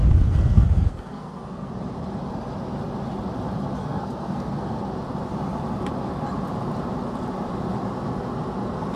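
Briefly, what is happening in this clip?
Deep, gusting rumble of wind and road noise while riding in the open back of a moving pickup truck.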